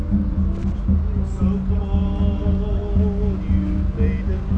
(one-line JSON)
{"title": "Buskers, Tewkesbury, Gloucestershire, UK - Buskers", "date": "2020-05-15 14:18:00", "description": "A singer and a sax player recorded while walking through the narrow shopping precinct in Tewkesbury town centre. 2 x Sennheiser MKH 8020s", "latitude": "52.00", "longitude": "-2.16", "altitude": "18", "timezone": "Europe/London"}